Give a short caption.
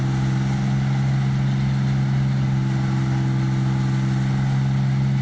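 New Holland 8060 combine harvester running with a steady, even engine drone as it harvests rice.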